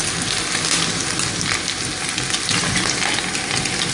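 Chunks of pork, fried until browned and crisp, sizzling and crackling in their own rendered fat in a nonstick frying pan, with a spatula scraping through the pan as the pieces are lifted out.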